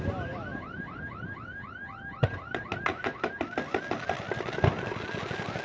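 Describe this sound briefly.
Fireworks display.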